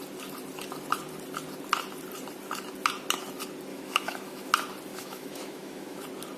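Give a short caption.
Metal spoon stirring and scraping a thick maida flour-and-water paste in a small plastic bowl: irregular clicks and taps of the spoon against the bowl, over a steady low hum.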